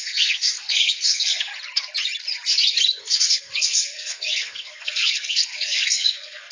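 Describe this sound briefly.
A flock of budgerigars chattering without a break, a dense mass of fast, high chirps.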